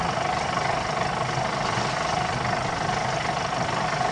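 A sailing yacht's inboard diesel engine running steadily at low revs during slow manoeuvring, with a thin steady whine above the low engine rumble.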